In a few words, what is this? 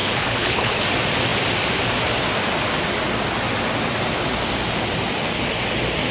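hiss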